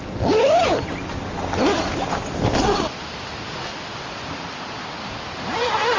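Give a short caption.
A tent door zip pulled open in three short rasping strokes, the first the loudest, as the pup tent's rear panel is unzipped to its mesh. Later come two softer wavering calls.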